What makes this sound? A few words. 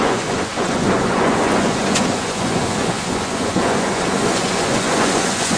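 wind and surf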